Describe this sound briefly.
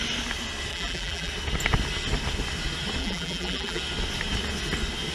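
Small outboard motor running with the boat under way at speed, wind buffeting the microphone.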